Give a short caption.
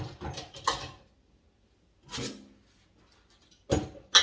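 Kitchen clatter: dishes, pots and utensils being handled and set down, in bursts of clinks and knocks with short pauses between them.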